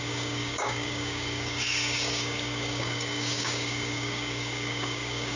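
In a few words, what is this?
cutlery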